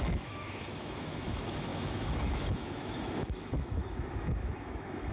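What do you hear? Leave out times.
Loud, steady workshop din.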